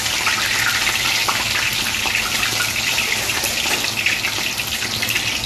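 Hot frying oil with hot pepper and garlic in it, sizzling with a steady hiss and fine crackle. A single knock right at the start.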